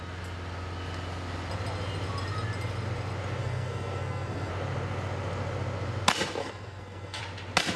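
A vehicle engine running with a steady low hum, then four sharp bangs of fireworks going off in the last three seconds.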